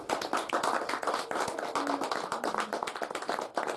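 Audience clapping in applause at the end of a recited poem, many separate claps that die away near the end.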